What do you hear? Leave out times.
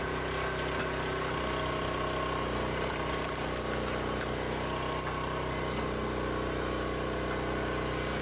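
Small gas engine of a Built-Rite hydraulic log splitter running steadily and driving its pump, its note shifting several times as the ram takes and releases load while splitting logs.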